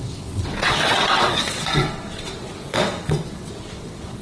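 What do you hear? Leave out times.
Kitchen handling sounds: scattered light clicks and knocks of utensils against dishes.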